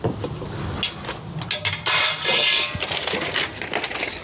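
Steel reinforcement bars clinking and knocking as they are handled and set down. A burst of paper and packaging rustling comes about two seconds in.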